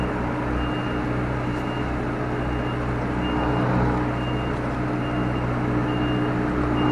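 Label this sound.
reversing alarm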